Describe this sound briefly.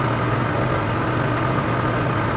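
Metal lathe running, its spindle turning a metal workpiece against a cutting tool: a steady mechanical hum with several steady tones, shifting in tone a few times as the cut goes on.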